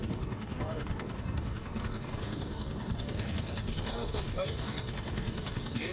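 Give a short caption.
Small outboard motor on a skiff running steadily, a constant low drone.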